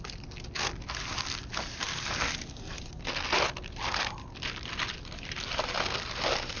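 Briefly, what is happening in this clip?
Tissue paper rustling and crinkling in irregular bursts, handled and crumpled as a gift is unwrapped.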